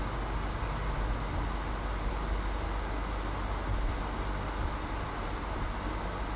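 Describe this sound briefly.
Steady room background noise: a low hum under an even hiss.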